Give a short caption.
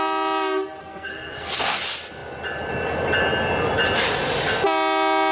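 Diesel locomotive horn sounding three blasts, a short one, a longer one.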